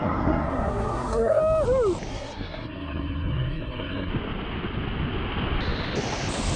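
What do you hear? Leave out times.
Wind buffeting the microphone over rushing, splashing water as a sea kayak runs through surf.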